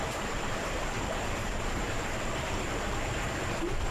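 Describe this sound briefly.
Shallow creek water running steadily over rocks in a small cascade.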